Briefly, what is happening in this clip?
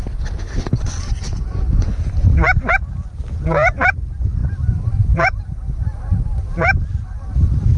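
Canada goose honks and clucks: single spaced calls for most of the time.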